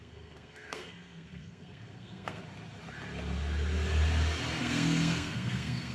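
A motor vehicle's engine passing close by, building over a few seconds to its loudest about two-thirds of the way through and then easing off. A couple of sharp clicks come before it, about half a second in and again a second and a half later.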